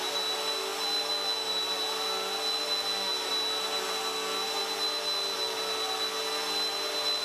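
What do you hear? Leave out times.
Bissell PowerForce Helix upright vacuum cleaner running.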